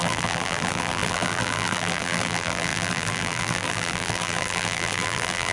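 Sawmill saw machinery running: a loud, steady mechanical din with a faint high whine, easing off slightly toward the end.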